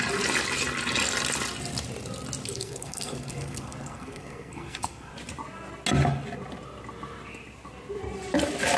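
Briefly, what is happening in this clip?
Rinse water poured from a plastic bowl into a stainless steel sink drain, draining off washed hibiscus leaves.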